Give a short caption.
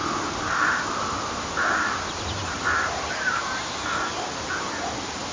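Crows cawing over and over, many short harsh calls.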